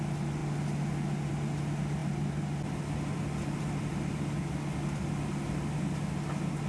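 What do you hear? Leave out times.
Cabin noise inside a Boeing 737-900ER.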